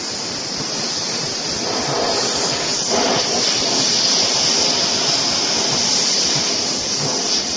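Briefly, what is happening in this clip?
Gas torch flame hissing steadily as it heats a seized, broken bolt in a cast-iron engine block.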